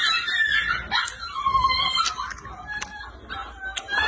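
A dog whining and yelping in high-pitched, falling cries, begging for food: a loud cry at the start, a long falling whine about a second in, and fainter whines near the end.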